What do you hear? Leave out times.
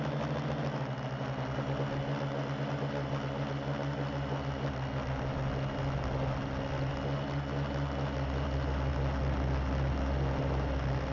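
Four Multistar 2212 920kv brushless motors spinning 10x4.5 propellers on a 450 quadcopter, heard up close from the camera mounted on the frame: a loud, steady buzzing drone whose pitch wavers with the throttle.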